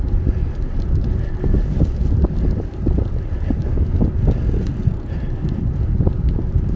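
Bicycle rolling along an asphalt street: wind buffeting the handlebar-mounted microphone over a steady tyre rumble, with many small clicks and rattles from the bike.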